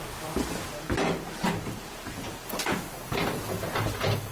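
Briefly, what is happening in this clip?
Footsteps on old wooden floorboards or stairs.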